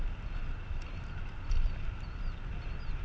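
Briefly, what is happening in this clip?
Wind buffeting a handlebar-mounted action camera's microphone as a road bike rolls along a concrete path, with a steady low rumble and hiss of the ride.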